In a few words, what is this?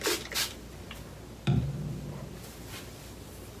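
spray bottle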